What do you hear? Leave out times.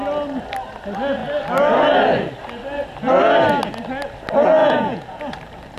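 Several men's voices shouting and cheering without clear words: about five loud calls, each rising and falling in pitch.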